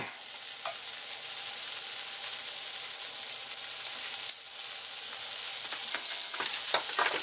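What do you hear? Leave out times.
Butter sizzling and foaming as it melts in a hot cast-iron skillet, left to brown rather than cooled with water. A few short knocks and scrapes of a knife blade pushing the butter around the pan.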